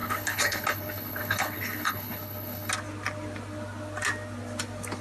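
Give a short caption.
Scattered small clicks and taps of plastic and metal parts as the hard-drive backplane of a Dell PowerEdge M610 blade server is fitted into place.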